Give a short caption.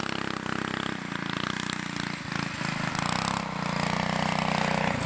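Predator 212 single-cylinder go kart engine running under load as the kart is driven, its pitch rising and falling with the throttle.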